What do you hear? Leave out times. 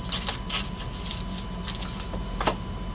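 A stack of trading cards being handled and flipped through by hand: scattered light clicks and flicks of card edges.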